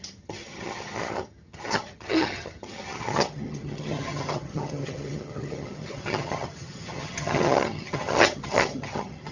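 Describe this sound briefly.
Hairbrush being dragged through long hair: a run of irregular brushing strokes, each a short swish.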